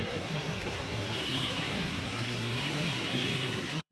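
Steady rush of heavy rain falling on a street, mixed with traffic noise, with a brief high tone about one and a half seconds in.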